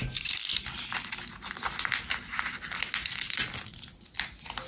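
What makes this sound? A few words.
foil packaging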